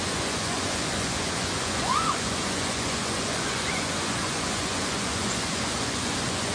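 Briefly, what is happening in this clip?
Waterfall pouring into its plunge pool: a steady, dense rush of falling water that does not change.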